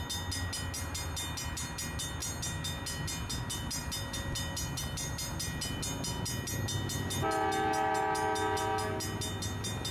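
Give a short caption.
Freight train led by a GE C40-8W diesel-electric locomotive rumbling toward a grade crossing, sounding its air horn in the crossing pattern. There are two long blasts.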